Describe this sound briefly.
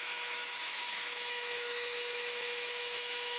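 Electric plunge router running at full speed with a steady high whine while cutting into wood.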